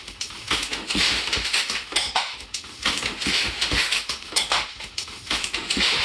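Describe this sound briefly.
Copper-jacketed bullets clattering and clinking against one another in a 3D-printed bullet feeder bowl as its rotating collator plate churns them.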